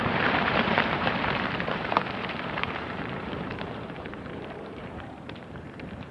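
The rumble of a dynamite rock blast dies away, with scattered clicks and clatter of falling stones and debris, fading steadily over several seconds.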